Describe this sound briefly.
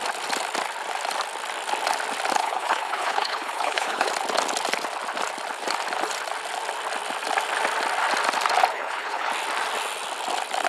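SCOTT Addict Gravel 10 gravel bike riding over a dirt and gravel fire road: a steady crunching rush of tyres on loose gravel with many small clicks and rattles from stones and the bike.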